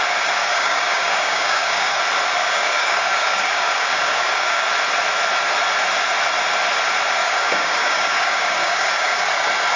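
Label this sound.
heat gun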